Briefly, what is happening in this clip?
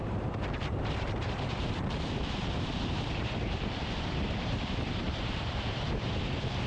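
Kawasaki Z900RS's 948 cc inline-four engine, with its 4-into-1 exhaust, running at track speed under heavy wind noise on the microphone.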